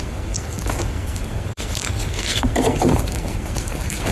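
A Samoyed dog chewing a crunchy fry. After a quieter start, a quick run of crisp crunches and mouth clicks begins about two seconds in.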